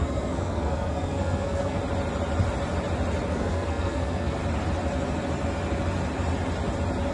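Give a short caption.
A steady low rumble with a constant hiss over it, from vehicle engines running close by.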